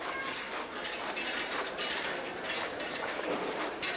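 Irregular metallic clinking and clattering from a Holy Week canopied procession float (paso de palio) being carried: its tall metal canopy poles and fittings rattle as it sways, denser about halfway through.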